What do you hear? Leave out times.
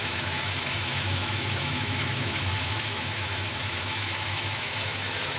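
Oil and fried onion-tomato masala sizzling steadily in a large metal pot as boiled chana dal is tipped in.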